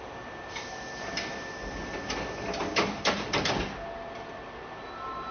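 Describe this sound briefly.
Sliding passenger doors of a Hankyu 5300-series train closing.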